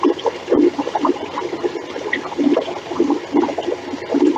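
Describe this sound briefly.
A small rocky creek trickling and burbling, a continuous uneven babble of water that is fairly quiet.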